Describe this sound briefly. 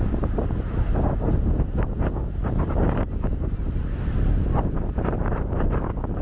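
Busy downtown street ambience: wind buffeting the microphone as a steady low rumble, with traffic and passing voices in the background.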